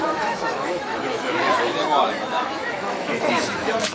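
People's voices chatting, several talking at once, with the words not clear.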